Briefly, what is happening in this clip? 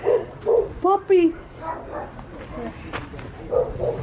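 Small dogs barking and yipping in short bursts.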